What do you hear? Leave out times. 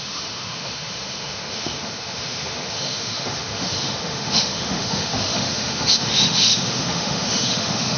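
Victorian Railways K-class steam train approaching, its rumble growing louder.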